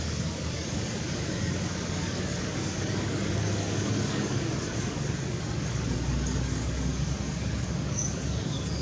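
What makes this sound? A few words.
ambient noise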